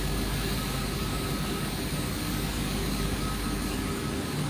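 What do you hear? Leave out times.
Pellet production line machinery running: a steady industrial hum of motors and fans over a low rumble, with a few constant tones.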